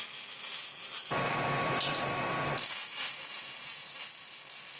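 Electric arc welding a steel handlebar tube onto a steel air tank: the arc hissing and sizzling, with a short lull about a quarter of a second in.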